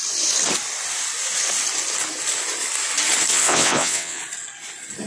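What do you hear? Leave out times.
Leaves and branches of a bilimbi tree rustling and brushing against the handheld camera as it moves through the foliage.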